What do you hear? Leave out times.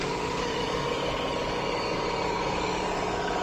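Aluminum blank turning on a wood lathe with a spinning stick pressed against it, giving a steady buzzing chatter as the tool works wrinkles in the metal out against the form.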